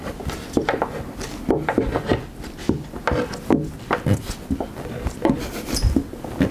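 Irregular knocks, taps and rubbing of hands and a small tool working on a plywood bench top.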